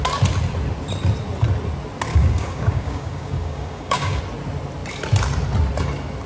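Badminton rally: several sharp racket strikes on the shuttlecock a second or two apart, over the thud of players' footsteps on the wooden court floor, echoing in a large sports hall.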